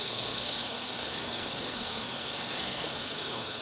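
Steady high-pitched chorus of insects buzzing in the summer woods.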